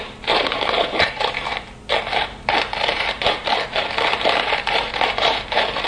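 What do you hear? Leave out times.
A hand-cranked coffee grinder being turned, grinding coffee with a continuous scraping grind.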